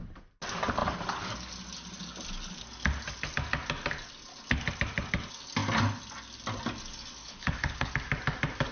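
Tap water running into a kitchen sink while dishes are scrubbed and handled, the scrubbing coming in quick runs of about six strokes a second.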